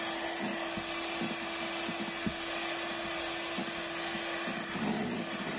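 Electric hand mixer running steadily, its twin beaters whipping non-dairy whipping cream with condensed milk in a stainless steel bowl toward stiff peaks.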